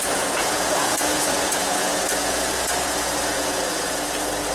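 Toyota FJ40 Land Cruiser's engine idling steadily while creeping slowly, with about five sharp clicks in the first three seconds.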